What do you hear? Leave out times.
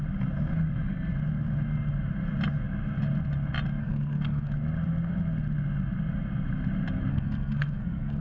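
Polaris RZR 800 side-by-side's twin-cylinder engine running steadily as it drives along a rough dirt trail, its pitch rising and falling a little. Scattered clicks and rattles run through it.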